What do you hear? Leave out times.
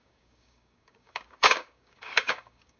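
Hard plastic parts of a Nerf Recon CS-6 blaster being handled and taken apart: irregular clicks, knocks and rattles of the shell and plunger parts.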